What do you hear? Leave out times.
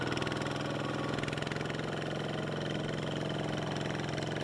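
Kubota ZT140 walking tractor's single-cylinder diesel engine chugging with a rapid, even beat of firing strokes as it pulls its trailer through the paddy.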